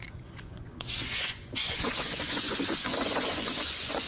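A few light clicks as a blow gun is snapped onto an air hose's quick coupler, then a couple of short puffs of air. About two seconds in, a loud steady hiss of compressed air starts from the blow gun, blowing dust off the freshly ground motorcycle fender.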